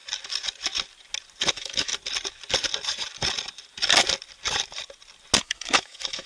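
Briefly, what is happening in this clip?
Sparse crackling, scraping and rustling with a few sharp, louder clicks, the kind of handling and rubbing noise picked up by a balloon payload's onboard camera as the payload moves.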